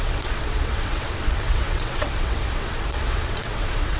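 A computer mouse clicking a few times, light and irregular, over a steady low hum.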